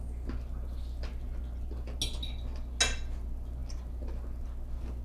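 A metal fork clinks against a ceramic bowl twice, about two and three seconds in, with small mouth sounds of chewing. A steady low hum runs underneath.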